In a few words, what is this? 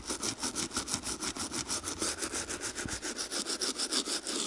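brush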